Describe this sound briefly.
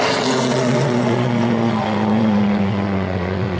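Drag car's engine running loud at high revs, its pitch dropping as the car comes past and slows. It settles to a lower, quieter steady run as the car rolls to a crawl after an out-of-shape run.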